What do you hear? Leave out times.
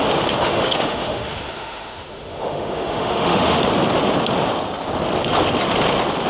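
Mountain bike rolling fast down a dirt trail: tyre noise on packed dirt and gravel mixed with wind rushing over the handlebar-mounted camera, swelling and fading as the bike speeds up and slows through the berms. A few light clicks and rattles come through.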